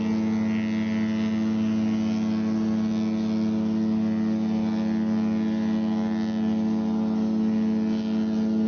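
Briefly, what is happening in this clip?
Passenger ferry Hellenic Spirit's ship horn giving two long, loud blasts on departure.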